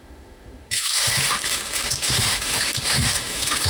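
A hand in a disposable plastic glove tossing seasoned eggplant strips in a stainless-steel bowl, starting about a second in. The glove keeps crinkling, with irregular soft thumps as the eggplant is pressed and turned.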